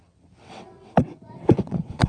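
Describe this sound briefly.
Irregular knocks, clicks and rustling from handling a phone camera close to its microphone while it is carried around.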